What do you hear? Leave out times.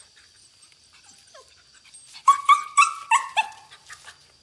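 A sick German Shepherd puppy gives a low, falling groan.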